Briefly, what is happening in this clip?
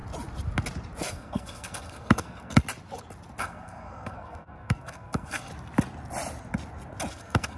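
A basketball bouncing on concrete in sharp, irregular dribbles, mixed with sneaker steps and scuffs on the pavement.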